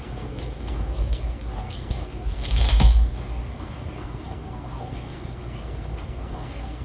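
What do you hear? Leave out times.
Soft scrubbing and rubbing as a damp sponge pad works over wet paper on a canvas, lifting the soaked paper backing off a Mod Podge photo transfer. The strokes come unevenly.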